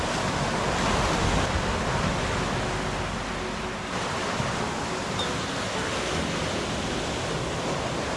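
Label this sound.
ocean waves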